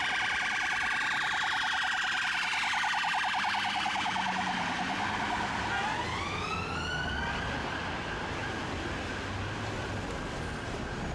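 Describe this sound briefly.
Police car siren moving through traffic, switching between a slow rising-and-falling wail and a fast warbling yelp over the noise of engines and tyres.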